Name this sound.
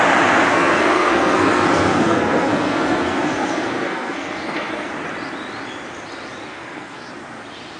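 vehicle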